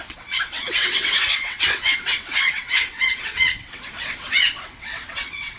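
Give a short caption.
A flock of black-headed gulls calling excitedly, many short harsh cries overlapping continuously as they squabble over food.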